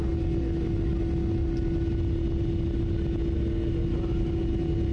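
Boeing 777 jet engines running with a steady, loud low rumble and a steady droning tone through it.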